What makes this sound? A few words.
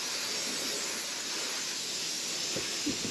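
hose spray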